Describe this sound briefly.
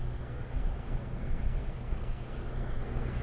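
A fishing boat's diesel engine runs with a steady low hum as the boat passes close by, with wind rumbling on the microphone.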